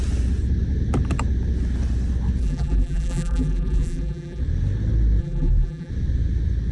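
Low, steady engine and cabin rumble of a 2024 Toyota Camry XSE's 3.5-litre V6 running at low load, heard from inside the car. There are a few light clicks a little over a second in and a brief louder low rumble around five seconds in.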